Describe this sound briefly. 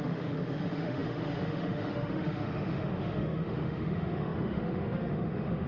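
Airbus A330 jet engines at high power as the airliner takes off.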